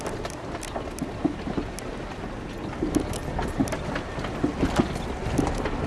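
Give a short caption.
4x4 truck camper rolling slowly over a rocky dirt track: a steady low rumble broken by irregular knocks and rattles as the tyres go over loose stones.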